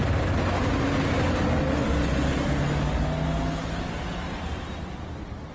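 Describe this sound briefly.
Street traffic with a bus moving off or passing.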